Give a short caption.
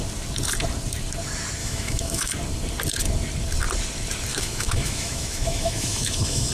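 Metal pliers scraping and knocking against rough coral rock while prying sea urchins loose.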